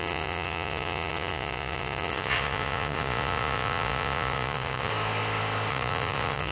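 Steady electric buzzing from a DIY delta robot's vacuum air pump and stepper motors, with two short clicks about two and a half seconds in.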